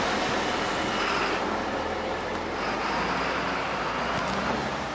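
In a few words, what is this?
road traffic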